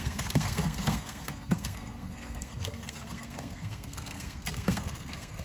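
Largemouth bass flopping in a plastic weigh-in tub with a little water. Their bodies and tails knock against the tub in several sharp slaps and thumps.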